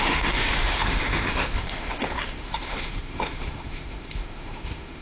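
River water splashing right at a camera held at the surface. It is loudest at the start and dies down within a couple of seconds to soft lapping and small drips.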